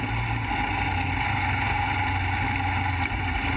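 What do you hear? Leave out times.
Single-cylinder Kawasaki KLR650 engine of an off-road buggy running under way, its revs rising and falling as it drives over dirt.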